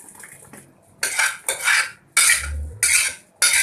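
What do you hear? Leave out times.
A metal spoon clanking and scraping against a pot and a wok, about nine short, sharp strokes, as mashed spinach is scraped out into the wok.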